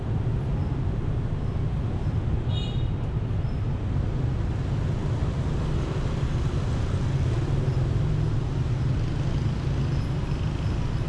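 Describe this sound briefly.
Steady low rumble of a vehicle driving through city street traffic, with the noise of surrounding motorbikes and cars.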